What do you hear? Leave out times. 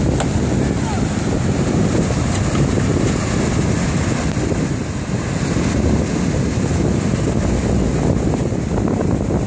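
Wind buffeting the phone's microphone in a steady, low rumble, with ocean surf breaking behind it.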